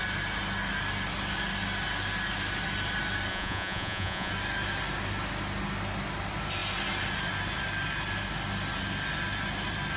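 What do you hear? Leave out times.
RX-30L lab vacuum homogenizer mixer running.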